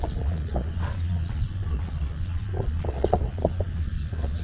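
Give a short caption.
Farmyard ambience.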